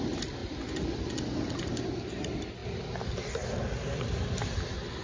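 Low rumbling handling noise from clothing rubbing over the microphone, with a few faint ticks.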